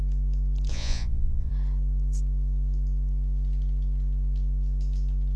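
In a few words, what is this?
electrical hum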